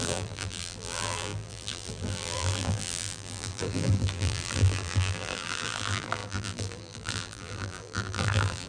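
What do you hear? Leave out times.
A sheet of green coloured paper being folded and creased by hand on a tabletop: irregular rustling, sliding and scraping of the paper as fingers run along and press the folds flat.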